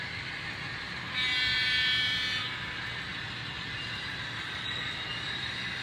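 HO scale model freight train running steadily along the track, with one horn blast of about a second from the locomotive's sound unit, about a second in.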